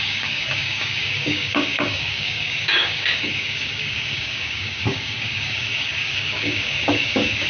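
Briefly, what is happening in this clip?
Chicken pieces and chopped garlic sizzling in hot oil in a non-stick frying pan, with a steady sizzle throughout.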